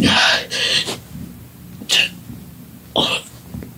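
Short, sharp puffs of breath from a boy doing push-ups, about one each second as he works through the reps.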